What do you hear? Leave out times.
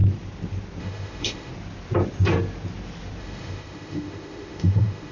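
Metal parts of a powder-coated wire dish rack knocking and clicking as a side frame is fitted into the base. The sharp taps come in small clusters.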